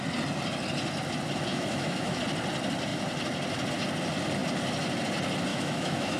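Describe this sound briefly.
Case 600 self-propelled combine running steadily while harvesting, its engine and machinery working together.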